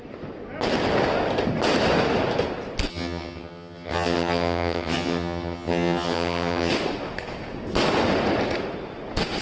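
A multi-shot aerial firework cake on the ground firing shells in a series, a sharp bang about once a second with a rushing noise between shots, loudest about three seconds in.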